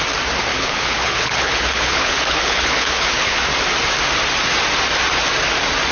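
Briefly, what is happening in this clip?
Steady rain falling on hard surfaces, an even wash of patter with an occasional louder single drop.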